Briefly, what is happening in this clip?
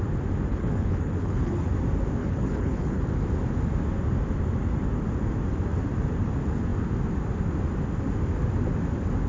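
Steady, deep rush of Niagara's Horseshoe Falls and the rapids at its brink, an unbroken wall of water noise heaviest in the low end.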